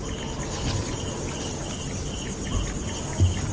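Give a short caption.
Crickets chirping steadily in a fast pulsing trill at two pitches, one high and one very high.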